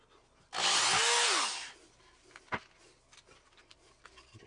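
A cordless drill runs in one short burst of about a second, its motor speeding up, holding and winding down as it works into the wooden shelf boards. A single sharp knock follows, with light knocks and rubbing of the boards being handled.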